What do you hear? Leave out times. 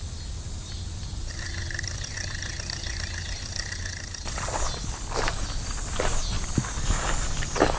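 Handling and wind rumble on a GoPro microphone while a spinning reel is worked during a lure retrieve, with a couple of sharp clicks and faint short chirps.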